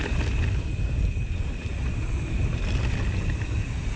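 Wind rumbling on the microphone of a camera riding on a mountain bike as it rolls down a dirt trail, with tyre and ground noise and a faint steady high tone over it.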